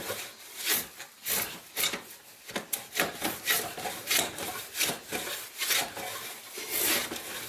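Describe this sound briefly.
Antique wooden plough plane cutting a groove along the edge of a board.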